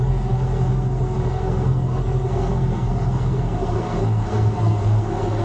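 Twin outboard engines of a towboat running steadily under way while towing a boat, over the rush of wind and wake water. The engine tone drops slightly about four seconds in.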